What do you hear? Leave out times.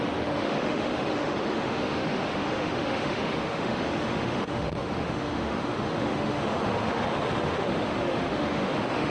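Engines of an Airbus A320neo jet airliner running as it rolls along the runway: a steady rumble with a faint low hum.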